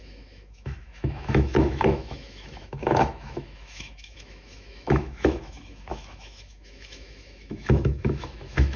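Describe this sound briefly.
Small cardboard board books being handled, rubbed together and set down into a cardboard box tray: irregular taps, knocks and scrapes that come in clusters with short pauses between.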